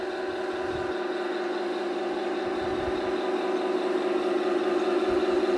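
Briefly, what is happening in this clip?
Tamiya 1/16 radio-controlled Tiger I model tank running, its sound unit playing a simulated tank engine over the drive noise.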